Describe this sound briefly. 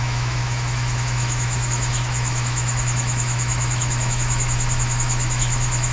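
Steady low hum of background noise.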